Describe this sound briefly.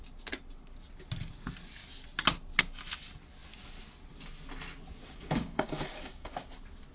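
Trading cards in plastic holders and graded slabs being picked up and set down on a table.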